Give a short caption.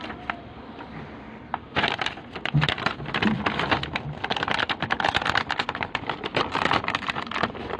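Clear plastic packaging crinkling and crackling as hands unwrap a pair of table tennis paddles and balls.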